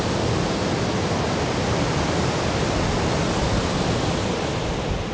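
Waterfall rushing: a steady, even noise of falling water that fades away near the end.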